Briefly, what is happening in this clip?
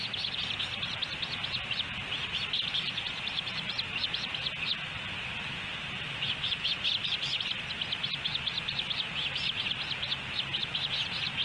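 Ospreys calling.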